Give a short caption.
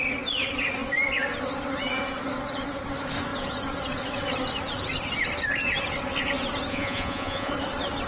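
Honeybees buzzing around an opened hive in a steady low hum.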